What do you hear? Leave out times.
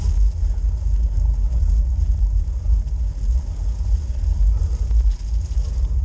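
Steady low rumble from a road bike rolling slowly uphill on a snow-dusted road, picked up by a camera mounted on the bike.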